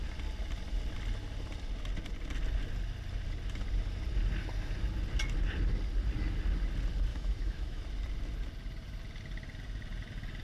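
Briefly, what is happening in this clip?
BMW R1200GS Adventure's flat-twin engine running at low speed on a rough dirt track, a steady low rumble mixed with wind and tyre-on-gravel noise on the helmet microphone.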